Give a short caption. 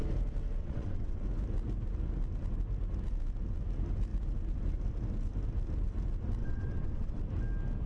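A car driving along a road, heard from inside the cabin: a loud, steady low rumble of road and engine noise.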